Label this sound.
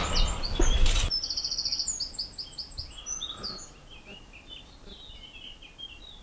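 birds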